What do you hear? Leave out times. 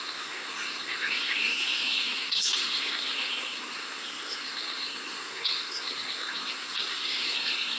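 Young bald eagle giving high piping calls.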